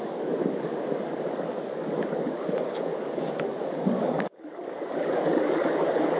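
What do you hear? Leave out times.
Shallow river water running over rocks in a small riffle, a steady babble.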